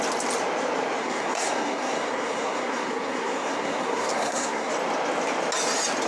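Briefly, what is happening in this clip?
Metal spoon clinking against a metal cooking pot as cannellini beans are spooned in: a handful of sharp clinks in small clusters, over a steady low hiss.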